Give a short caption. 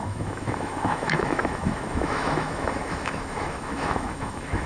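Rustling and clattering of hands handling fishing gear in a boat.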